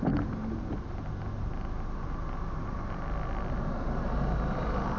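Car cabin sound with the engine idling as a low steady hum while the windscreen washer and wipers clear the glass, with one sharp knock about half a second in.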